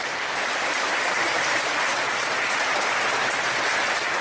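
Audience of students applauding steadily.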